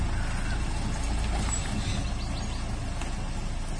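Small tipper lorry's diesel engine running at low speed as the truck pulls away, a steady low rumble that dips slightly as it moves off.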